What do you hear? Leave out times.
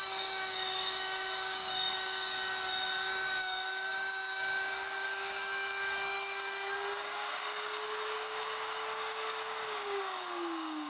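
Porter-Cable electric router running at full speed while it cuts a curved groove through a wooden door top, guided round on a trammel: a steady high whine over the noise of the bit chewing wood.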